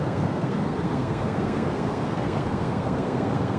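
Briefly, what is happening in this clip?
Steady rushing noise of water churned up by the cruise ship Carnival Mardi Gras as it passes close alongside a pier.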